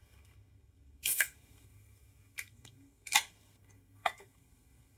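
A carbonated soda can being opened: sharp cracks with short hissing bursts, the loudest about a second in and another near the middle, between lighter clicks.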